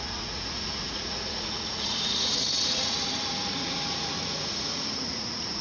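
Steady hiss and low rumble of a three-phase MEMU electric train approaching from a distance, with a brief hissing swell about two seconds in.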